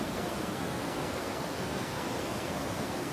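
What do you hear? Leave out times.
Ocean surf breaking and foamy swash washing up a sandy beach, a steady rushing noise.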